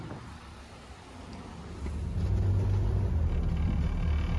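Scania OmniCity double-decker bus's diesel engine running with a steady low drone, heard from inside the bus. It gets much louder about two seconds in.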